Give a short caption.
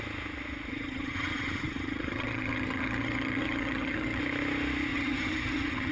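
Honda 400EX quad's single-cylinder four-stroke engine running at a steady pace on a dirt trail, with a few sharp knocks along the way.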